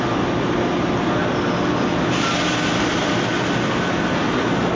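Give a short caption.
JNR 583 series electric train at the platform, setting off on a deadhead run.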